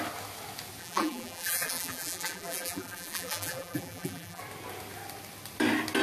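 Light clinks and scrapes of a metal blade against the pan as hands pick through the cooked leaf mixture. A brief voice-like call near the end is the loudest sound.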